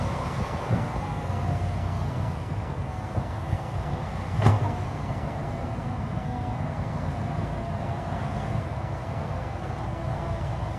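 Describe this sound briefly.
Crawler excavator's diesel engine running steadily under load, its note rising and falling as the arm digs and swings. Several sharp clunks of the bucket and soil land over it.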